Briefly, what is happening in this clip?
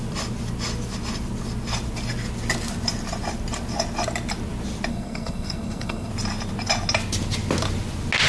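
A screwdriver working the screws of a cast-iron lathe cover: faint scattered ticks and scrapes of metal on metal over a steady low hum.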